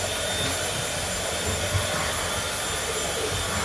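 Steady rushing background noise with a low hum underneath, even throughout, with no distinct sounds standing out.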